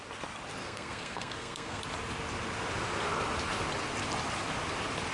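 Steady rain outside, a faint even hiss with a few light ticks of drops.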